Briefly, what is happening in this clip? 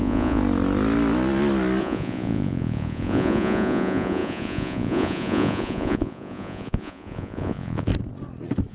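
Dirt bike engine revving up and down, the pitch rising and falling, heard from the rider's helmet camera.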